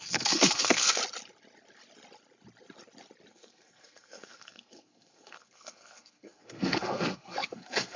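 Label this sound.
rustling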